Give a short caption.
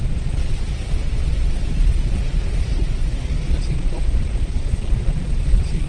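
Steady, loud low rumble of a car driving on a wet highway in heavy rain, heard from inside the cabin: tyre and road noise mixed with rain on the car.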